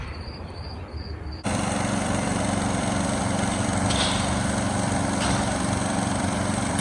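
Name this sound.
generator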